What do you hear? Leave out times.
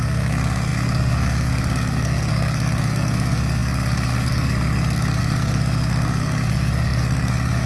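Yak-52's nine-cylinder Vedeneyev M-14P radial engine idling on the ground with the propeller turning.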